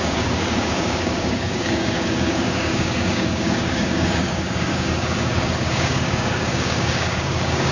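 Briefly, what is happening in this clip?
Motorboat engine running steadily at speed, with rushing water and gusts of wind on the microphone.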